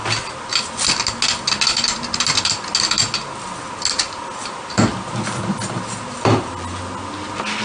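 A quick run of small clicks and light clinks, then two sharper knocks about a second and a half apart, from paint supplies and a brush being handled and tapped on a worktable while violet paint is added to a gel printing plate.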